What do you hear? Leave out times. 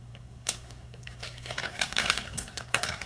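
Crinkling and rustling of packaging being handled.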